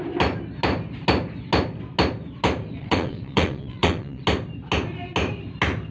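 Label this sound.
hammer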